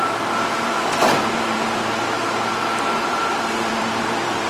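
A stopped R160 subway train humming at the platform: a steady electrical whine and ventilation noise with several held tones, one of which stops about three seconds in. One sharp knock about a second in.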